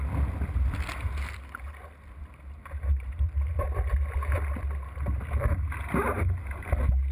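Whitewater rushing and splashing over the nose of a surfboard, heard through a board-mounted GoPro's waterproof housing as a heavy low rumble with surges of spray noise. The sound dips briefly about two seconds in, then surges again.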